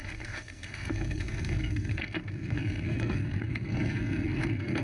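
Loud, rough low rumble of road and wind noise on a cyclist's camera as the bike moves off across the junction. It swells about a second in and stays strong, with a few light clicks on top.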